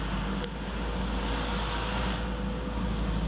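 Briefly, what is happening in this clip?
Steady car engine and road noise while driving in city traffic.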